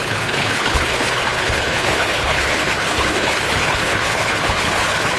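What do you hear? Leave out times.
Steady rush of running water from a small mountain stream, with an uneven low rumble underneath.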